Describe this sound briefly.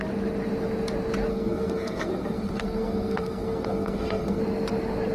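Cabin sound of an Airbus A320-family airliner taxiing: a steady engine hum with two held tones, broken by a few sharp clicks and rattles.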